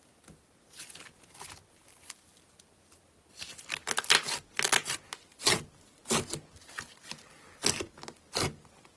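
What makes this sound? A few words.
slime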